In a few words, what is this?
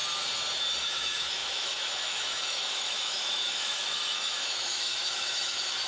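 circular saw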